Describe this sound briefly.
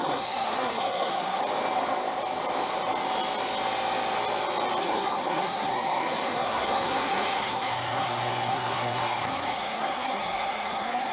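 Table saw running with a steady whine, ripping thin strips off a board to make jig runners; a deeper hum comes and goes several times as the work is fed through the blade.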